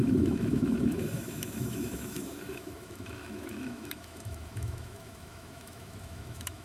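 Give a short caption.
Scuba diver breathing through a regulator underwater.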